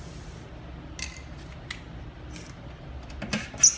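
Scattered light clicks and taps of tools being handled over a steady low background hum, with a cluster of clicks near the end and a sharp click just before it ends as a Ryobi cordless drill is put to the template's screw.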